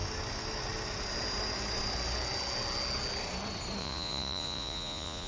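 WLtoys V913 electric RC helicopter's motor and rotor whining steadily in a low hover, then falling in pitch from about three seconds in as it sets down and spools down.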